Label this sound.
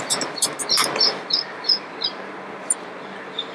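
keyboard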